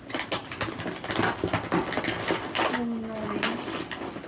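Crinkling and crackling of a clear plastic toy bag and packaging being handled, an irregular run of sharp clicks and rustles.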